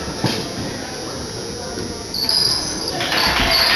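Murmur of a crowd in a gymnasium, with a faint knock early on and a few short, high squeaks a little past halfway, typical of sneakers on a hardwood court.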